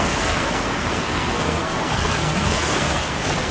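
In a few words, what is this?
river water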